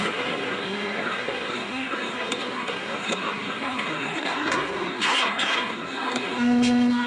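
Loud, dense street-type noise with voices mixed in. A short, steady low horn tone sounds about six and a half seconds in and is the loudest moment.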